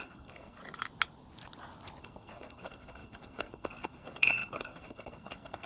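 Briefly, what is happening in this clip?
Close-up eating sounds: a person chewing and biting a mouthful of noodles, vegetables and rice.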